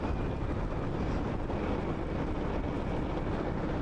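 Wind rushing steadily over the microphone of a camera on a moving Honda Biz scooter, with the small single-cylinder engine and tyre noise running underneath.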